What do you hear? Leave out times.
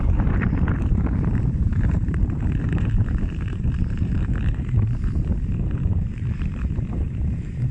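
Steady wind noise on the microphone over the hiss and scrape of ice skate blades gliding and pushing off on clear lake ice, with irregular short scrapes and clicks throughout.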